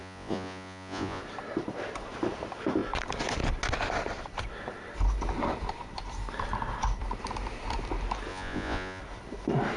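Handling noise as the camera is moved around a workshop toward a lathe: scattered light clicks and knocks, with a low rumble from about halfway through.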